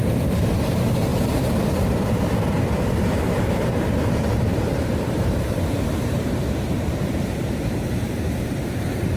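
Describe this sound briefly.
Sea surf breaking and washing against a rocky breakwater, a continuous rushing that rises and falls slightly, with wind buffeting the microphone.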